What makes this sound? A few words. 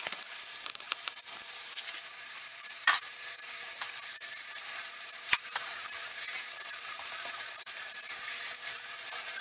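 water faucet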